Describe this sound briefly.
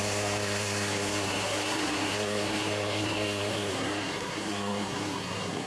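Stand-on zero-turn lawn mower engine running.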